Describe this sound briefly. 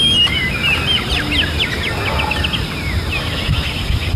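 Many small birds chirping throughout, quick short notes overlapping one another, with a few dull low thumps now and then.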